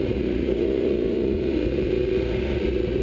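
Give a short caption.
Audi R8's engine through its Kreissieg aftermarket exhaust, cruising at low speed with wind rumbling on the microphone.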